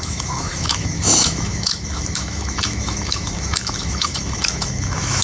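Close-up eating of Indomie stir-fried noodles: wet chewing and slurping, with sharp mouth clicks about twice a second over a low steady hum.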